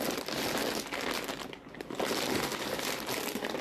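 Plastic packaging crinkling and rustling as a plush toy in a clear plastic bag is pulled out of a plastic mailer bag, almost continuous with a brief lull about halfway.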